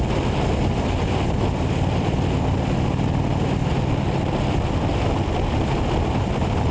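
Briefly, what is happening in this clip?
Motorcycle engine running steadily at cruising speed on the open road, mixed with a heavy rush of wind over the bike-mounted microphone. The engine note and wind hold even throughout, with no clear shifts or revs.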